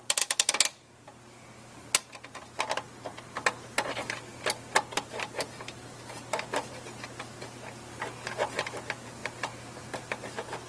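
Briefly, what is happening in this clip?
Rotary selector switch of a Maxi-Heat electric space heater clicking through its detents as the knob is turned.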